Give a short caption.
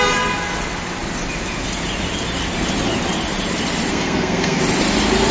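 Road traffic passing on a wet city street: cars and vans driving by with tyres hissing on the wet asphalt, swelling as each vehicle goes past.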